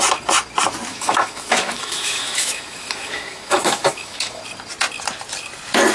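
An ink pad dabbed and rubbed briefly along a paper card's edge, then scattered light taps and knocks as craft items are handled and set down on a paper-covered table; the loudest are two sharp clicks close together near the end.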